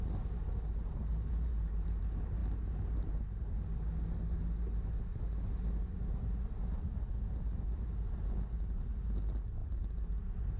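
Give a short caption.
Wind rushing over a GoPro action camera's microphone while riding at racing speed in a bicycle criterium: a loud, steady rumble with faint clicks over it.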